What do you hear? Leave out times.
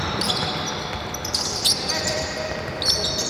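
Basketball play on a hardwood court in a large sports hall: a ball dribbling and bouncing, many short high sneaker squeaks, and players calling out.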